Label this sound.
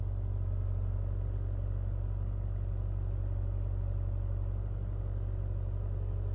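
loader engine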